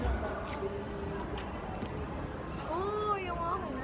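A plastic boba straw is stabbed through the sealing film of a milk tea cup, a dull thump near the start, over steady café background noise. Near the end comes a short wordless vocal sound that rises and falls in pitch.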